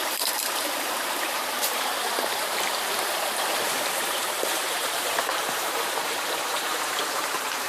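Small rocky mountain creek running steadily through a shallow riffle, an even rush of water. A few faint clicks near the start and about halfway through.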